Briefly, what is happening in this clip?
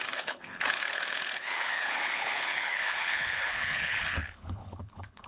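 Impact wrench hammering a 14 mm nut off a Kawasaki KDX80 engine's clutch: a short burst.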